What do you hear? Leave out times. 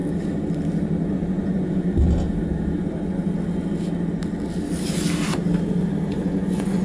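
Steady low hum from inside a railway carriage standing in a bogie-exchange shed during the wheel change.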